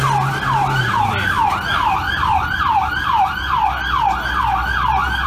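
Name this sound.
ambulance siren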